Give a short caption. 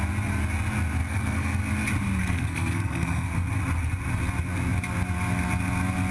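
Racing saloon car's engine heard from inside the cabin under hard acceleration.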